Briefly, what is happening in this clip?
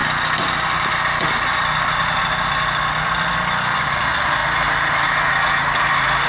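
Small engine of a portable rail-screw driving machine running steadily while it is used to drive screws that fasten rails to concrete sleepers, with a few light metallic clicks.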